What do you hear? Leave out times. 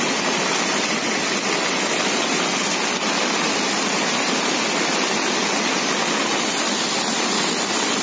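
Heavy rain pouring onto a wet, flooded street: a steady, even hiss.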